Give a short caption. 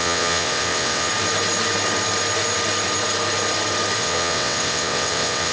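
Small metal clicks and rattles as a lathe tool bit is set and tightened in its holder with a hex key.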